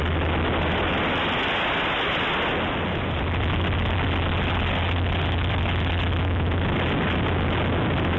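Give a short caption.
Cabin noise of a Cessna 152 in cruise: the four-cylinder Lycoming engine's steady drone mixed with loud rushing air over the airframe.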